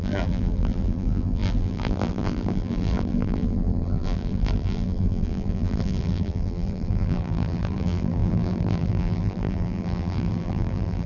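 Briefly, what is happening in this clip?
Scattered sharp clicks, scrapes and rustles of hand transplanting: corn seedlings pulled from a plastic plug tray and a hand-held seedling transplanter jabbed into plastic mulch, with footsteps on soil. A steady low rumble runs underneath.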